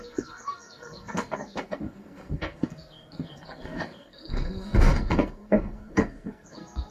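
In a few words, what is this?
bird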